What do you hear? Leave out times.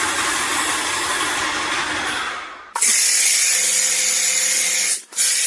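Airless paint spray gun hissing steadily as it atomises paint onto a wall.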